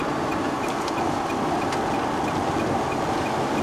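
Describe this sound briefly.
Ferrari with a paddle-shift gearbox under way at speed, heard from inside the cabin: a steady mix of engine and road noise with no gear changes or pauses.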